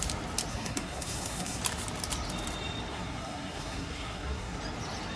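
Plastic chocolate-bar wrapper crinkling and tearing as it is peeled open, a run of sharp crackles over the first three seconds or so, over a steady low background rumble.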